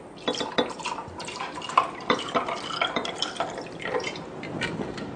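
Sparkling water being poured from a glass bottle into a jar glass of ice. It fizzes with many small crackles and clicks, starting about half a second in.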